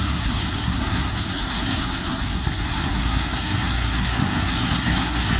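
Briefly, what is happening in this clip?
A tractor engine runs steadily.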